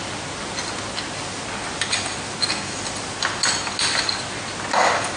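Small metal clicks and taps as an aluminium filter base plate with its bolts and spacers is handled and fitted onto a small carburettor: scattered light ticks, with a louder knock just before five seconds in.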